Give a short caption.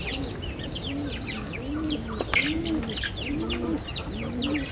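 Domestic pigeons cooing.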